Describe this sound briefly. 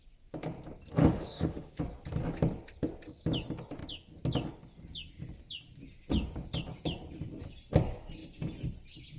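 Irregular knocks and handling clatter from work on the tank fitting, over a steady high-pitched insect trill, typical of crickets. Runs of short high bird chirps come several times.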